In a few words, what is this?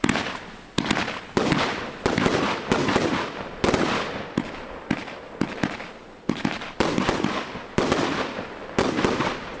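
fireworks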